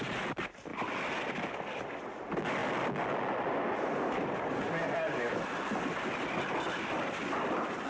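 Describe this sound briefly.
Artillery barrage on a wartime TV soundtrack: shell explosions and gunfire in a dense, continuous din, cut by many sharp reports.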